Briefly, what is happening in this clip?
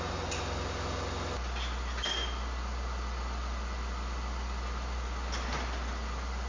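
C5 Corvette's 5.7-litre V8 being started: a moment of cranking.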